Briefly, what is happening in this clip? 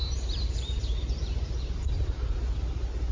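Outdoor ambience: a steady low rumble of wind on the microphone.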